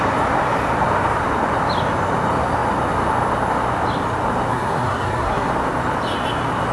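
Steady wash of distant city traffic noise, with three faint, short high chirps about two seconds apart.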